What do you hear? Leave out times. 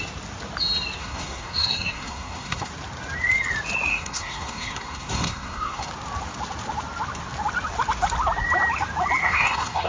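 Guinea pigs foraging in dry leaves and bark mulch, heard quietly: soft rustling and nibbling.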